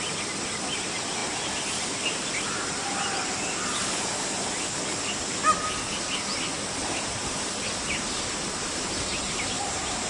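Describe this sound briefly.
Outdoor ambience of small birds chirping faintly and irregularly over a steady high-pitched hum.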